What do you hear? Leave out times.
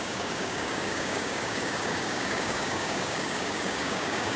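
Rushing water of a rocky mountain stream: a small waterfall and cascades pouring over stones in a steady rush.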